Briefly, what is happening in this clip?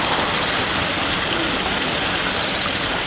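Steady splash and rush of small fountain jets spraying into a pond.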